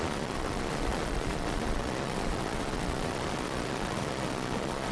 Sikorskiego, Gorzów Wielkopolski, Polska - Former Venice Cefe.
Old water dam near the former Venice cafe.
23 April 2020, ~16:00